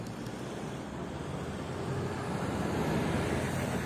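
Road traffic noise, a steady rush of passing cars that swells a little about halfway through.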